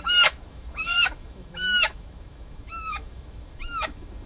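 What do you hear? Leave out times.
Red country hen squawking in distress while held in the hand, about a dozen loud, sharp calls in short runs.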